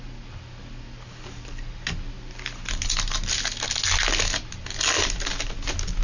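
Foil wrapper of a 2023 Panini Elite Extra Edition baseball card pack being crinkled and torn open by hand. The rustling starts a couple of seconds in, with two sharper, louder moments about a second apart.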